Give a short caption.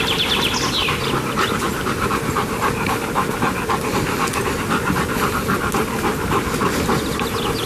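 German shepherd panting quickly and steadily.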